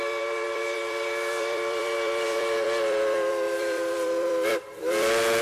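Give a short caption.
Steam locomotive No. 630's whistle blowing a chord of several tones.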